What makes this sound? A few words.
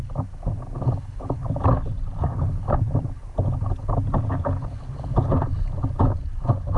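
water splashing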